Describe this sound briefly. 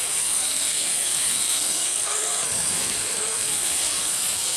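Small handheld electric circular saw running and cutting into a kithul palm log: a steady high whine with a hiss.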